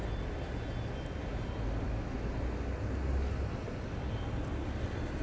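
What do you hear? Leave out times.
Town-centre street traffic: a steady rumble of cars and engines.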